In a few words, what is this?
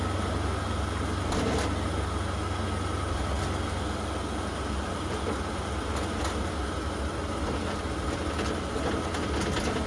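truck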